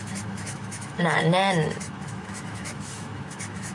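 Felt-tip marker writing on paper: a run of quick, short scratchy strokes as words are written out.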